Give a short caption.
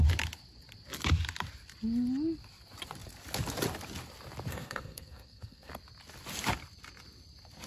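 Young bamboo shoots being chopped with a knife and snapped off at the base: a series of sharp cracks and chops with rustling of leaf litter between.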